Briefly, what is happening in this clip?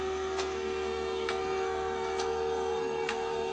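Mini 3D-printed Thunderbolt 1003 siren running, holding a steady tone of several pitches at once while it rotates.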